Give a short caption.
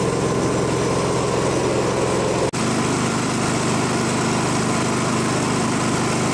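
A small motor running steadily.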